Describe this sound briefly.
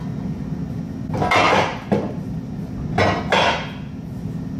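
Steel-plate axle truss clanking and knocking against a Dana 44A axle housing as it is set in place: a string of separate metal knocks.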